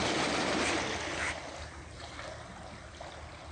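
Caspian Sea waves washing against the shore: a surge of rushing water right at the start that fades away over about a second and a half, leaving only a faint wash.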